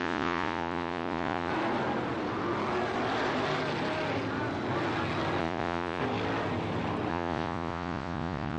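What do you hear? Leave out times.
A field of dirt-track modified race cars running at racing speed, their V8 engines revving up and down in rising and falling whines as they come past, with a steady roar throughout.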